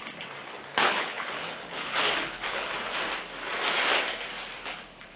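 Clear plastic bag crinkling and rustling in irregular bursts as a cap is pulled out of it. A sharp crackle comes about half a second in, and the loudest rustles fall in the middle, dying down near the end.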